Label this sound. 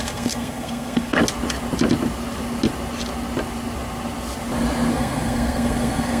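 wooden sign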